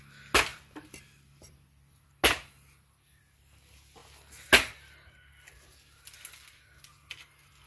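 Three sharp knocks about two seconds apart, with a few fainter clicks between them.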